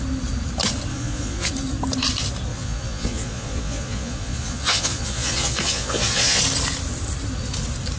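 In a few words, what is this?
baby monkey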